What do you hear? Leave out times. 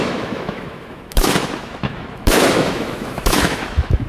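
Pangu 'Brasilian Box' 114-shot fireworks cake firing.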